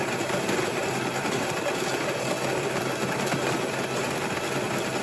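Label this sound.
coffee grinder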